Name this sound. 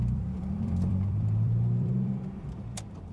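car engine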